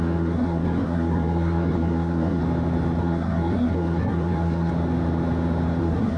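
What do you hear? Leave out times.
Steady cabin drone of a Boeing 737-800 in flight, heard inside the cabin. Its CFM56-7B engines and the airflow make a constant low hum, with a few steady tones over an even rush.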